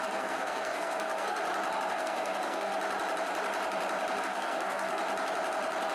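A small hand-held puja instrument shaken rapidly and without a break, giving an even, dense rattle with a steady tone running underneath.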